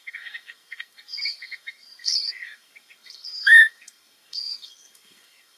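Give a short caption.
Small birds calling and singing in dry scrub.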